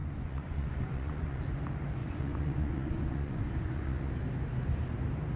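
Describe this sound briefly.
Two sling throws of tennis balls. Each gives a sharp snap as the sling lets go.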